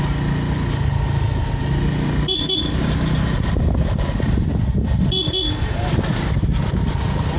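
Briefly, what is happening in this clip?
Small motorcycle engine running steadily while riding along, with a couple of short high toots early on.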